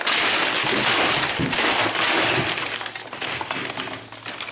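Plastic packaging crinkling and rustling as a parcel is rummaged through. It is dense and loud for about three seconds, then thins to scattered crackles.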